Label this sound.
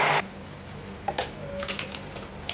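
hand blender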